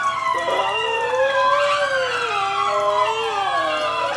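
A man screaming in horror: one long, high-pitched, wavering wail that bends up and down in pitch, with brief breaks.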